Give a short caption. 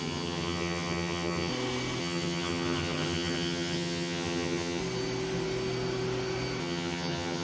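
iRobot Roomba s9 robot vacuum running on its high power setting over thick, high-pile carpet.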